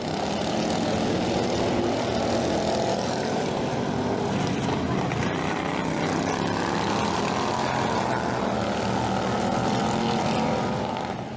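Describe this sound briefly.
Several racing lawn mowers' small engines running hard together as a pack laps the dirt track, their pitches rising and falling as they pass.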